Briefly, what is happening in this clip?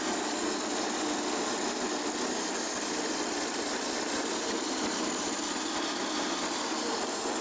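Engine running fast, driving the Mini Beep's CVT transmission, its belt and pulleys spinning, with a steady high whine over the mechanical din.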